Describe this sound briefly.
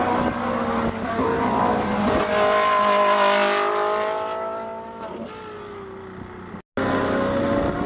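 Race car engines revving hard as the cars accelerate past one after another, pitch climbing and dropping through gear changes.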